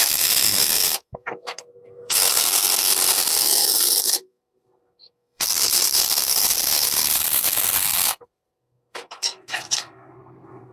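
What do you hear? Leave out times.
Wire-feed MIG welder arc crackling and hissing as beads are laid on steel, in four separate runs.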